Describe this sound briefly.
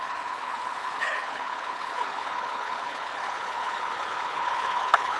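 Aerial ladder fire truck's diesel engine running as the truck pulls forward and drives past, growing gradually louder.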